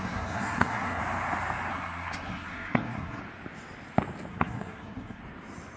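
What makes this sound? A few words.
bangs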